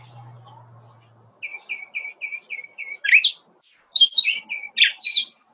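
Songbirds chirping: runs of quick, short chirps, with a few louder rising notes from about three seconds in.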